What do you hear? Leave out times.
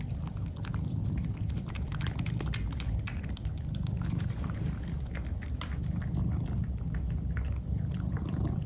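Two cats licking lickable puree treats from squeeze tubes: quick wet licking and smacking clicks over a steady low hum.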